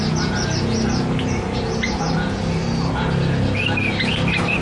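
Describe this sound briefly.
Male yellow-vented bulbul (trucukan) singing in quick runs of short chirping notes.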